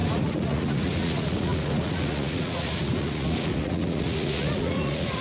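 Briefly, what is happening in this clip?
Wind buffeting the microphone over the rush of a passenger ferry's wake splashing alongside the hull, with a steady low engine hum underneath.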